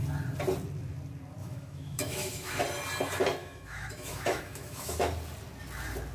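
Metal spatula scraping and clinking against a metal wok as cooked rice is turned over and mixed. It comes as a string of short scrapes, about one every half second to a second, with a brief lull about half a second in.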